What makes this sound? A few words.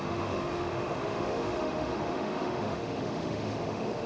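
car engine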